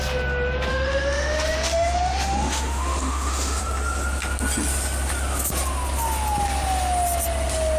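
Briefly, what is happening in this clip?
Siren wailing slowly.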